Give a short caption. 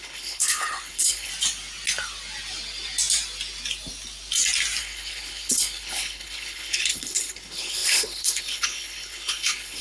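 Typing on a computer keyboard: irregular runs of quick keystrokes broken by short pauses.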